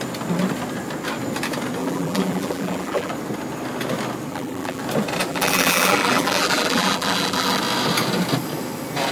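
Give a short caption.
Komatsu PC450 crawler excavator's diesel engine running steadily as the machine drives its steel tracks up a trailer's loading ramp.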